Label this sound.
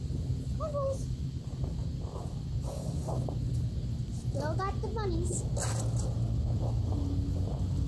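phone handling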